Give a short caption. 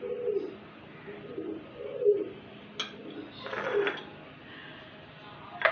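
A pigeon cooing in a run of low, repeated calls.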